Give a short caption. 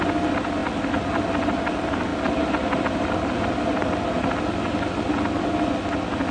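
Steady faint hiss and low hum with a couple of faint held tones. No voices or distinct events.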